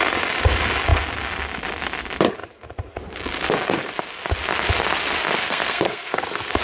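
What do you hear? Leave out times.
Aerial fireworks display.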